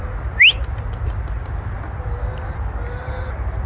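A person's short, loud whistle sliding up in pitch, once, about half a second in, calling a pet macaw to come down and fly to the hand. Faint bird calls sound in the background afterwards.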